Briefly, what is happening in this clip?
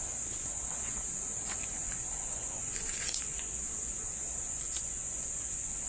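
Steady high-pitched chirring of forest insects.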